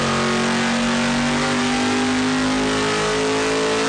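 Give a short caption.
A 289-cubic-inch small-block V8 in a 1964 Mercury Comet, running on Holley EFI on a chassis dyno, holds steady at about 2,200 rpm.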